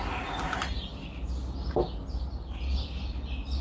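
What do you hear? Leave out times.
Small birds chirping in the background.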